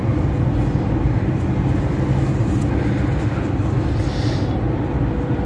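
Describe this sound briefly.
Steady low background rumble with a faint even hum, unchanging throughout, with a few faint short higher sounds scattered through it.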